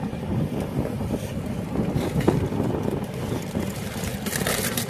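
Steady low rumble inside a car cabin, with faint mouth sounds of chewing; near the end a paper burger wrapper crinkles.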